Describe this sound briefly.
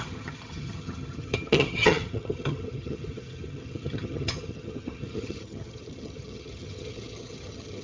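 Kitchen prep for a seasoning sauce: scattered clinks and taps of a wooden spoon and ingredients going into a small glass bowl, over a steady hiss.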